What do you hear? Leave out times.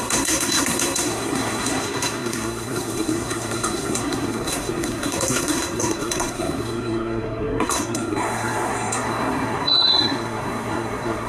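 Wire whisk clicking and scraping against a stainless steel saucepan as cream and brown sugar are stirred, in irregular runs of quick taps, over a steady background hum.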